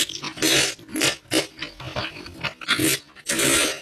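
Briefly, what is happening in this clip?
Close-miked eating sounds: slurping sauced noodles off a spoon and chewing with wet mouth smacks and crunches, in quick irregular bursts.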